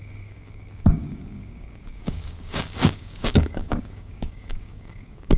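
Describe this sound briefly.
Knocks and clattering from objects being handled and moved about.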